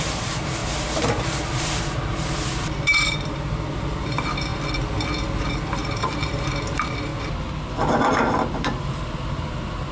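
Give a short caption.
Kitchen utensils and cookware being handled, with a few sharp knocks and clinks.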